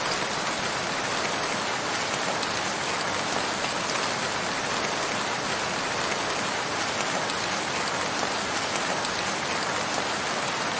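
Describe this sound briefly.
Rain falling steadily, a dense, even hiss of raindrops on surfaces that holds the same level throughout.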